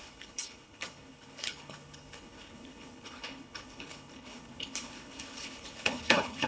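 Carving knife and two-pronged carving fork cutting into a cooked whole chicken on a platter: faint, scattered clicks and scrapes of metal against the plate, a louder cluster near the end, then the sound cuts off suddenly.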